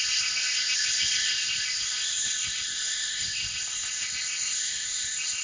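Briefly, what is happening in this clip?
Dense chorus of cicadas buzzing, a loud high-pitched drone with a fast pulsing texture.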